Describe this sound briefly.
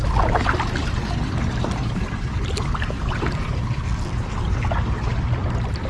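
Kayak paddling: water splashing and trickling off the double-bladed paddle as the blades dip in and lift out, in an uneven rhythm of strokes over a steady low rumble.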